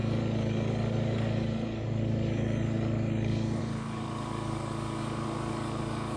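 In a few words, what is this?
lawn mower engine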